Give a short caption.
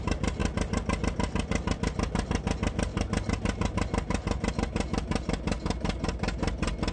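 1943 John Deere B's two-cylinder engine popping at a steady, even beat as the tractor pulls a sled under load.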